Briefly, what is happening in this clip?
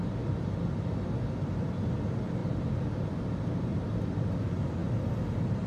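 Steady cabin noise of an Airbus A320-200 climbing out after takeoff, heard from a window seat beside the engine: an even, low rumble of engine and airflow.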